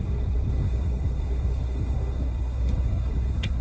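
Steady low rumble of a semi truck's diesel engine idling, heard from inside the cab, with a couple of faint clicks near the end.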